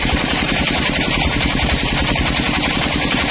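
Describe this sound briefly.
Large engine-driven circular saw ripping coconut-wood boards.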